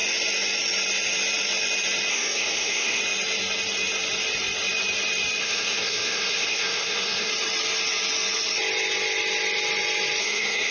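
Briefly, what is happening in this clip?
CNC wood-turning lathe with a vertical router spindle running.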